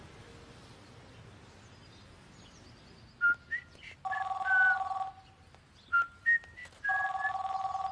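Landline telephone ringing twice, each ring a steady two-tone trill about a second long, then answered. Short high chirps sound between the rings.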